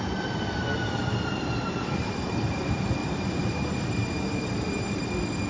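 TriMet MAX light rail train pulling into a stop as it slows: a low rumble with a high, multi-pitched whine that drifts slightly downward and jumps to a different pitch about one and a half seconds in, while a lower tone falls slowly.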